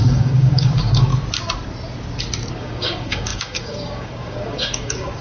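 Typing on a computer keyboard with mouse clicks: scattered sharp key clicks, some in quick clusters of two or three.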